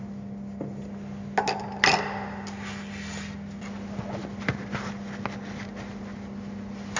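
Hands handling a card and small objects on a desk: a few sharp clicks and rustles, the loudest about one and a half seconds in and another near the end, over a steady low hum.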